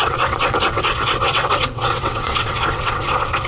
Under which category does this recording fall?
Sound effects > Human sounds and actions